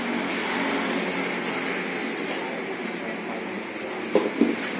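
A steady, machine-like hum and rush with faint steady tones, broken by two short sounds about four and a half seconds in.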